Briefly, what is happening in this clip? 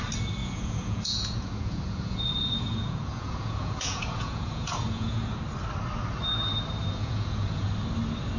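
Scattered sharp clicks and knocks of hands working electrical wires and pliers at a wall.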